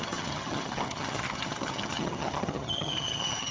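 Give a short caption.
Many fireworks going off at once: frequent sharp bangs over a steady crackle.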